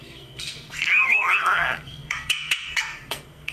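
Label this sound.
parrot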